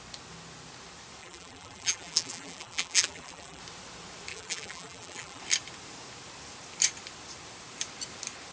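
A small hand blade trimming excess coax insulation tubing flush at a PL259 connector's reducer sleeve: scattered, irregular sharp clicks and snicks, starting about two seconds in.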